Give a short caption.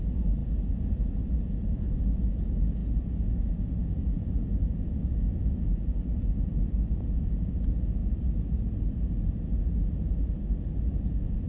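Cabin noise inside an Airbus A320-214 descending to land: a steady, loud low roar of its CFM56 engines and rushing air, with a faint steady hum above it.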